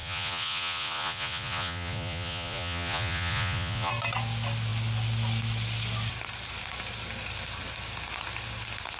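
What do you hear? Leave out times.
False morel mushrooms frying on high in a skillet, sizzling with frequent popping and crackling. A steady low hum runs underneath.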